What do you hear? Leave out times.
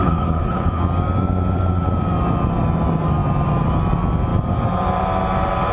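DJI Phantom quadcopter's four motors and propellers whining steadily, heard from a camera mounted on the drone itself. The whine's pitch wavers slightly as the motors change speed to hold the flight.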